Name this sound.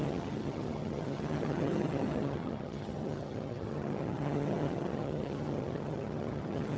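ocean waves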